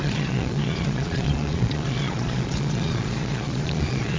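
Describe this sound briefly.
Lakeside ambience: a steady low hum with scattered short, high animal calls.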